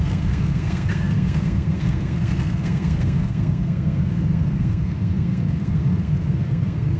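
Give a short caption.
Boeing 777-300ER's GE90 engines at takeoff thrust, heard from a cabin seat over the wing: a loud, steady low rumble through the takeoff roll.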